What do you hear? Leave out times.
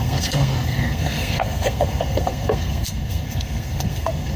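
A few sharp clicks and taps from a hand working the distributor cap and spark plug wires, over a steady low hum.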